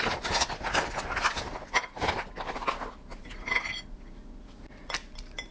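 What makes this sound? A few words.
plastic bag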